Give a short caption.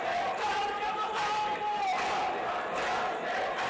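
Men's voices chanting a noha in long held notes over a crowd beating their chests in matam, a steady run of hand slaps under the chant.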